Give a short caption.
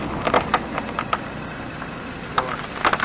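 Sugar cubes crunching and crackling under a slowly rolling car tyre.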